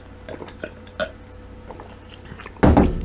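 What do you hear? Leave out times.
A few quiet gulps of milk from a drinking glass.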